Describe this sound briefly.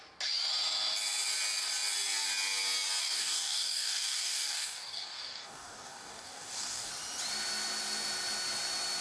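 Cordless drill driving screws to fasten galvanized steel mesh down, running in several long spells with short bursts and knocks between them.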